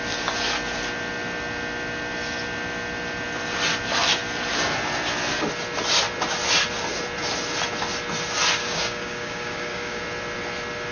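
Steady electrical mains hum, with a few soft swishes and rustles about three and a half, five and a half and eight and a half seconds in as a paintbrush works varnish onto the wooden table legs.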